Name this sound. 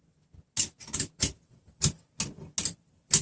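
wrench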